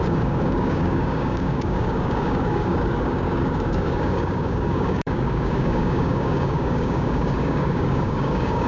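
Steady road and wind noise of a moving car. It drops out for an instant about halfway and stops near the end.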